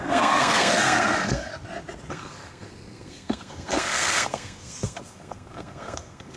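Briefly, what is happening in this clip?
A cardboard box being opened and handled.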